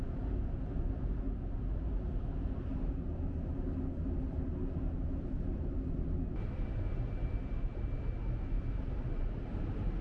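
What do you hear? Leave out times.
Steady low rumble of a Shinkansen bullet train running at speed, heard from inside the deck between cars.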